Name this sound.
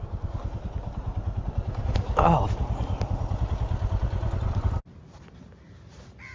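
motorcycle engine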